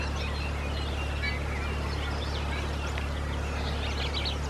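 Wild birds calling: many short chirps and whistles, scattered and overlapping, over a steady low hum.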